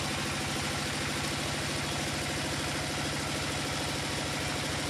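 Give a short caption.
Band sawmill running with its blade cutting through a large hardwood log.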